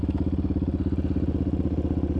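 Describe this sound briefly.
Single-cylinder sport ATV engine, its pitch rising and falling as the throttle is worked, with a few knocks.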